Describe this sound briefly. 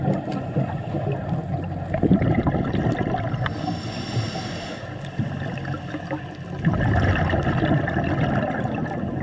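Scuba diving heard underwater: breathing through a regulator, with three short hisses and low bubbling rumbles of exhaled air in between.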